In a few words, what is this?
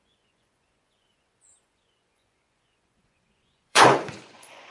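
rifle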